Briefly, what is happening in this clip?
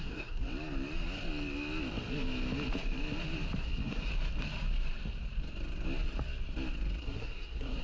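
KTM EXC 300 two-stroke enduro engine, heard from on board, revving up and down again and again as the bike is ridden hard over a dirt track.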